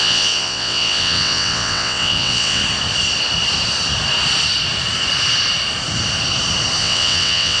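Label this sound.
jet engine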